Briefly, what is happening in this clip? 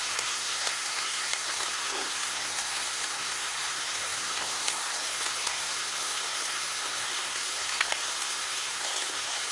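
Steady rain hiss with scattered ticking drops.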